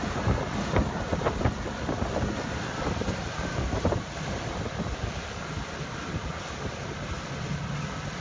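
Pontoon boat under way with its Mercury 300 outboard running, the rush of water and wake mixed with wind buffeting the microphone in gusts during the first half. The outboard's steady low hum comes through more clearly near the end.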